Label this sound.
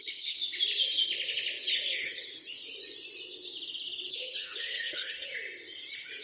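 birds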